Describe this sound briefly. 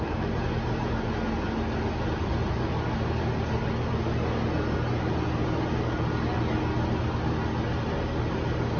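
Nippon Sharyo diesel multiple-unit trains: a steady low diesel engine hum runs throughout.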